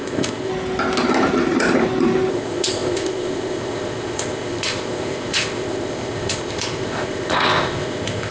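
Light, scattered clicks and scrapes of a small Phillips screwdriver tightening an M2 screw and nut through a plastic panel. Near the end come a couple of louder plastic handling knocks and rustles, over a faint steady hum.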